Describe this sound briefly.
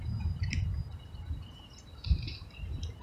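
Cat crunching dry kibble: irregular crisp crunches and clicks over a faint low rumble.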